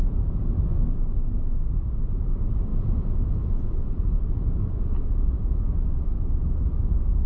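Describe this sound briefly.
Car cruising at a steady speed, heard from inside the cabin: a constant low rumble of road and engine noise that holds level throughout.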